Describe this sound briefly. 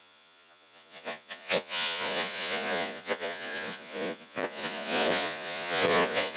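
Scissors cutting open a cardboard box along the seam of its lid: scraping, crackling cardboard with sharp snips and clicks.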